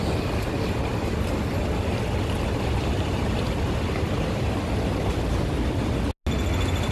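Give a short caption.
Busy city-street traffic noise.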